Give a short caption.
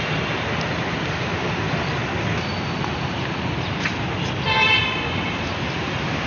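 Steady road traffic noise with vehicle horns honking several times.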